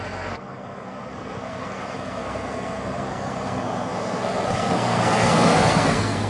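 Cummins 5.9 diesel-swapped square-body GMC pickup driving toward the camera and past it. The engine sound builds to its loudest as the truck goes by close, about five and a half seconds in, with a faint high whine that drops in pitch, then starts to fade.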